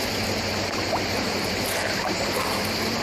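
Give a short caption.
Shallow river water swishing as a gold pan of gravel is swirled at the surface.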